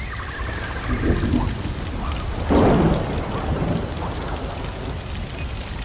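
Fantasy storm-and-fire ambience: a steady hiss of rain and crackling flame, with a bird-like phoenix cry that rises and then holds for about a second near the start. Thunder rumbles about two and a half seconds in, the loudest sound.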